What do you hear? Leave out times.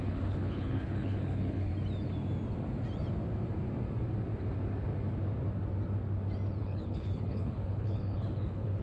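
Boat engine running steadily with a deep, even drone while towing a shrimp trawl net, with gulls crying overhead a few times.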